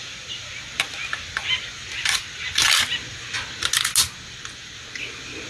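Steel magazine being slid up into the grip of a stainless Ruger Mark III .22 pistol and seated: a few light metallic clicks, a louder click about two and a half seconds in, then a quick cluster of clicks just past four seconds as it locks home.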